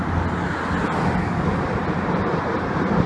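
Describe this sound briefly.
Electric train running: a steady rumble with a low hum.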